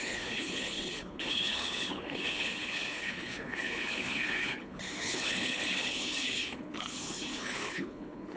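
Breath blown hard past two fingers held in the mouth: a failed attempt at a finger whistle that gives a rushing, hissing sound with only a faint, unsteady whistle tone. It comes as a series of blows, about seven, broken by short gaps.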